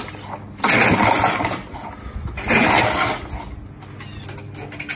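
1978 Briggs & Stratton edger engine being pull-started by its recoil starter cord: the end of one pull, then two more pulls about two seconds apart, each a burst of about a second. The engine turns over but does not catch.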